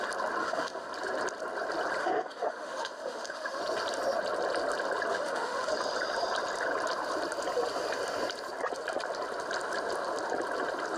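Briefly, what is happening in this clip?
Underwater ambience: a steady, muffled rushing hiss of water.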